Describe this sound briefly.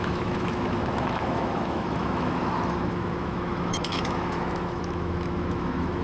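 Outdoor city street noise: traffic and people's voices mixed together.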